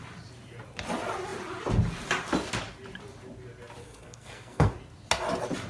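A spoon serving braised beef tendon and radish from a pot onto a plate: several knocks and clinks of the spoon against pot and plate, with soft scraping between. The loudest knocks come about one and a half seconds in and about four and a half seconds in.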